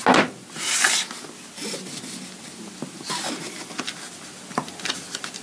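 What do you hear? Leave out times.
Handling noise from glued bookcloth being pressed and smoothed down onto a board tray: scattered light rubs and small ticks.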